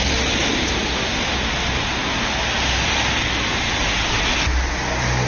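Outdoor street traffic noise: a steady rush with a low rumble. About four seconds in, the hiss eases and a low engine hum with even overtones comes in.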